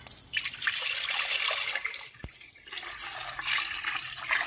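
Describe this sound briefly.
Water pouring in a stream into a stainless steel pot, splashing as it fills.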